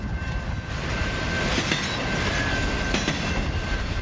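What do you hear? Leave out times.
BNSF diesel freight locomotives and trains passing close at speed: a heavy, steady rumble of engines and rolling cars, with the clatter of wheels over rail joints. Thin steady high tones run under the rumble.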